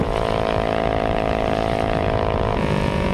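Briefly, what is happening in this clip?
Honda GX160 single-cylinder four-stroke engine on a minibike running loud and hard at speed. Its pitch drops and climbs again several times as the throttle is eased and reopened.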